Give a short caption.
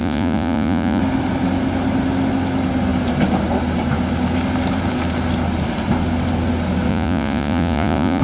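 Hyundai crawler excavator's diesel engine running steadily under load as it digs into a hillside.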